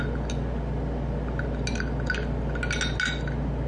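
Ice and a glass straw clinking lightly in a drinking glass, a few small scattered clinks spread across the few seconds.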